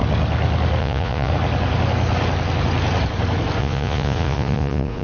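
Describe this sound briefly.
A 1950s Ford Fairlane riding along a city street: a steady low engine drone under a broad rush of road and wind noise.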